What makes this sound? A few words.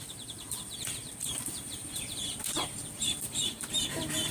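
chicken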